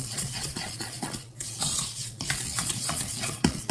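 A utensil stirring and scraping egg, sugar and vanilla together in a mixing bowl: an uneven run of scrapes and light taps, with a few sharper knocks against the bowl near the end.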